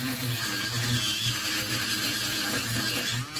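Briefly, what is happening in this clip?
Dremel Stylo rotary tool running at a low speed setting, its small flap sanding disc against hard wood.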